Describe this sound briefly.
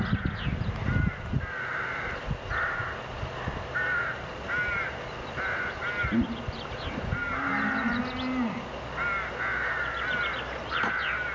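Many crows cawing over and over, harsh calls coming in quick runs, some overlapping.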